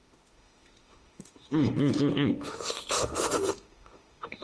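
A person eating instant noodles off chopsticks: a short hum in the voice about two seconds in, then noodles slurped in through the lips and chewed, with another slurp near the end.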